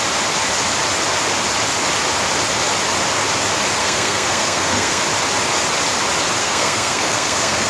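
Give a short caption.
Heavy rain pouring steadily onto a paved yard and pots, a dense unbroken hiss.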